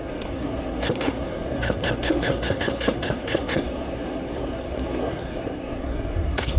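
Airsoft electric rifles firing: a quick string of about a dozen snapping shots, roughly five a second, then two louder single shots near the end.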